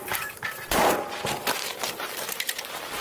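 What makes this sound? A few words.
shotgun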